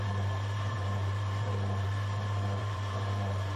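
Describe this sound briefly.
Electric dough mixer running steadily, its motor giving an even deep hum with a thin higher whine above it, as the paddle kneads flour and water into bread dough.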